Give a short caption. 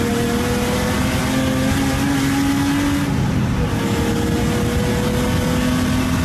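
Race car engine heard from inside the cabin, accelerating hard through the gears.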